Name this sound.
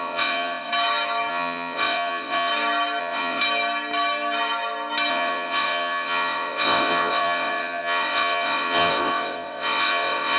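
church bell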